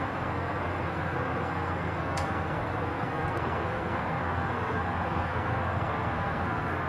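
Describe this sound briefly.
Steady, even background roar with a few faint clicks scattered through it.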